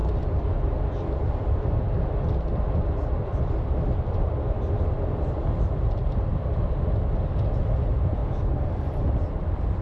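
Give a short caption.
Bicycle riding along: steady wind rumble on the camera's microphone, with tyre and road noise.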